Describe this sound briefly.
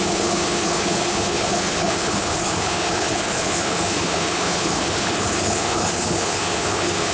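Mytee 8300EZ two-jet carpet cleaning wand working on a truck-mounted extractor: the machine's engine and vacuum run steadily through the hose.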